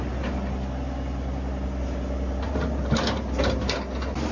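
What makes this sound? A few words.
excavator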